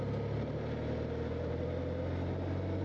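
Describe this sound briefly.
Honda Crosstourer's V4 engine running under way, heard from a camera on the motorcycle over a steady rush of noise.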